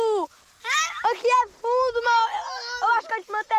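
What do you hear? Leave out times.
Children shouting and squealing without words, in a string of high-pitched calls, some of them long and held.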